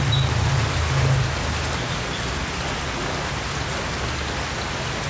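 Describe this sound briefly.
Steady rain falling, an even hiss with no clear single events.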